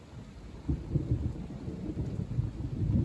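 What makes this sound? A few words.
thunder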